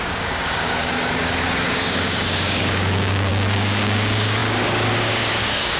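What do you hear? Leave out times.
Loud diesel truck engines, led by a Scania 143 420 V8: the V8 pulls with its pitch rising and falling as it goes through the gears.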